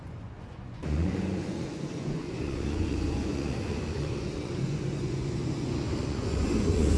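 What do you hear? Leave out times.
Steady low rumble of street traffic.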